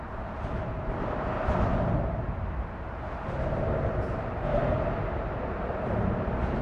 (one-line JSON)
{"title": "berlin, bundesplatz: unter autobahnbrücke - the city, the country & me: under motorway bridge", "date": "2013-04-10 11:42:00", "description": "strange and unfriendly place: unlighted parking under motorway bridge, suburban train arrives at the station close to the bridge\nthe city, the country & me: april 10, 2013", "latitude": "52.48", "longitude": "13.33", "altitude": "43", "timezone": "Europe/Berlin"}